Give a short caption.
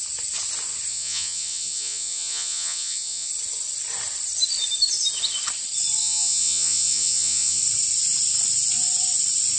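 Steady high-pitched chorus of insects.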